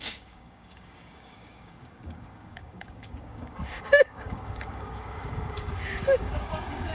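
Low rumble of a box delivery truck driving along the street, growing louder through the second half. A sharp click sounds about three and a half seconds in.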